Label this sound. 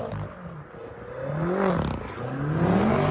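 car horn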